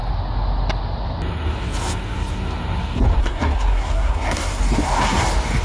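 A couple of dull thumps a little over three seconds in, over a steady low outdoor rumble, as someone climbs into a minivan's driver seat; a click follows near the end.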